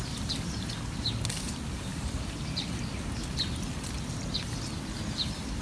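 Short, high chirps from a calling animal, repeated about once a second, over a steady low outdoor rumble.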